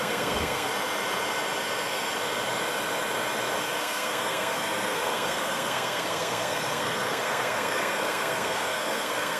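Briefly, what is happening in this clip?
Gas-powered soldering iron with a hot-air nozzle running to heat a tear in polyethylene plastic for welding.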